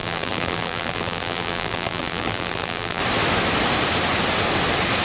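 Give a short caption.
Roaring River Falls, a waterfall in heavy flow plunging through a narrow granite chute into a pool, rushing with a loud, steady, unbroken roar of water.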